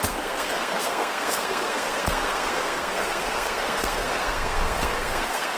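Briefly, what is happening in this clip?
Steady rushing of river rapids, with scattered knocks and clicks of someone moving about on the stony bank.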